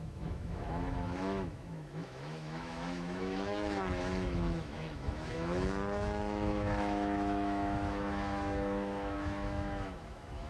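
Radio-controlled Sbach aerobatic plane's DLE-111 twin-cylinder two-stroke gasoline engine, with a KS muffler, flying overhead. Its note dips and rises with throttle changes, then climbs about five and a half seconds in and holds steady at its loudest until about nine and a half seconds in, when it throttles back.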